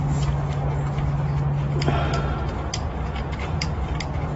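Scattered light metallic clicks and ticks of hand tools and parts being handled, over a steady low hum.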